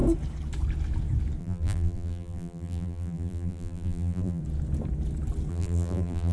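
Boat motor running steadily at low speed, a constant low hum, with a few sharp clicks over it.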